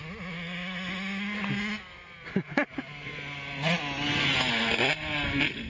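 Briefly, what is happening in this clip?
Suzuki RM125 two-stroke dirt bike engine revving up and down as the bike rides the track.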